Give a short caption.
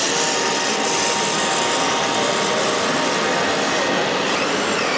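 Steady din of a busy exhibition hall, with radio-controlled scale construction vehicles running under a constant mix of background noise; no single sound stands out.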